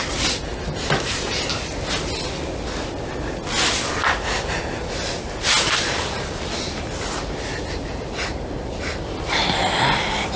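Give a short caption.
A few short, sharp sniffs and gasps of breath over a quiet room.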